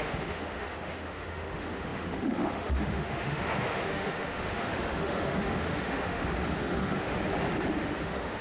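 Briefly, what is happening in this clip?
Sea waves washing and breaking on the shore, a steady rushing surf that swells and eases, with wind noise on the microphone.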